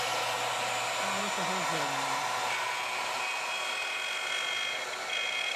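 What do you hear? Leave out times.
Ridgid router on a Maslow CNC sled running at full speed as its bit cuts wood: a loud, steady whine with high tones.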